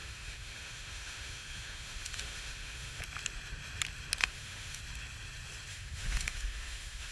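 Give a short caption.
Toboggan sliding down a packed-snow run: a steady hiss of runners over snow over a low rumble, broken by a few sharp knocks.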